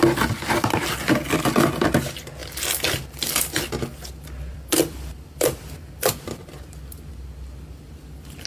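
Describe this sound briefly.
Slime squished and poked by fingers.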